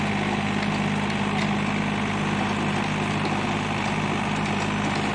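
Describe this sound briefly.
A 36 hp John Deere mini tractor's diesel engine running steadily under load, driving a 7-foot Maschio rotavator that churns through dry soil.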